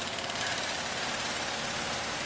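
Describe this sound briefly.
Mobile triple-deck screening plant running steadily while screening asphalt millings: the engine's steady drone, mixed with the shaking and rattling of the vibrating screen decks and the material.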